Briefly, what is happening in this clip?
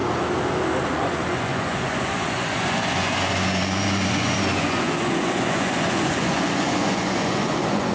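Heavy emergency vehicles' engines and tyre noise on a wet road, steadily growing louder as the vehicles approach.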